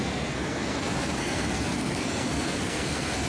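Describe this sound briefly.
Steady rush of water from a waterfall and a stream tumbling over rocks.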